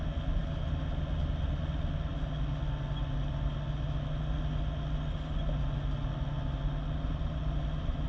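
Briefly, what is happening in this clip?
International Harvester 986 tractor's six-cylinder diesel running steadily at working speed while pulling an M&W round baler, a constant drone with no change in pitch.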